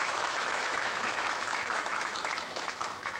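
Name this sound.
applause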